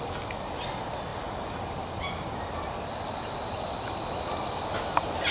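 A parrot gives one brief, harsh squawk near the end, over a quiet background with a few faint clicks.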